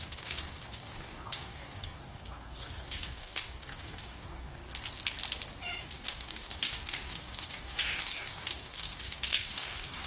Water falling from the building onto strictly one car. Recorded with zoom pro mic
New South Wales, Australia, 10 July 2020, 13:01